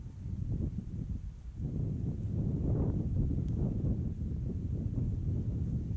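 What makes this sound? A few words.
wind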